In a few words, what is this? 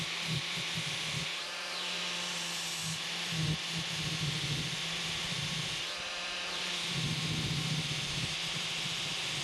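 angle grinder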